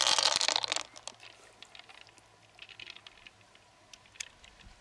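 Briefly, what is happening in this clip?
Hands handling an opened freshwater mussel and loose pearls: scattered small clicks and taps.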